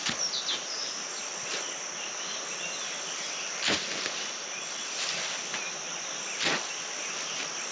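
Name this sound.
hoe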